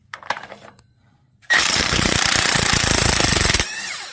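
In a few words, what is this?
impact wrench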